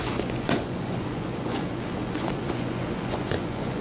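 Hands handling and pressing bread dough on a stone countertop, with one sharp knock less than a second in and a few faint taps later.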